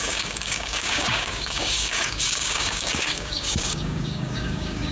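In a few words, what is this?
knife chopping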